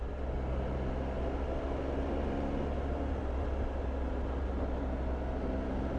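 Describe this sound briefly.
Triumph Tiger Explorer 1200's three-cylinder engine under way, its note rising several times as the bike accelerates and dropping back at each gear change, over a steady low rush of wind and road noise.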